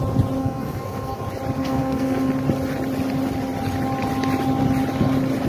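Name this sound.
machine hum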